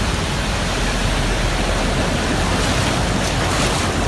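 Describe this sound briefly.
Muddy floodwater rushing in a steady, unbroken flow through a street and over the pavement during a cloudburst.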